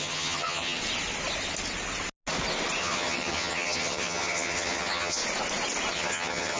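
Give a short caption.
Domestic geese honking and chickens clucking as they crowd around their feed.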